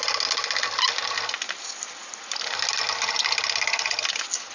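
Milling machine table being traversed along the X axis: a faint, fast, even ticking from the table's feed mechanism, with a faint low hum, stopping about one and a half seconds in and starting again about a second later.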